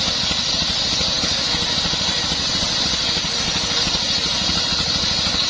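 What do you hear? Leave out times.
Stationary diesel engine running steadily, driving a large belt-driven circular saw blade that is ripping coconut-palm (glugu) planks.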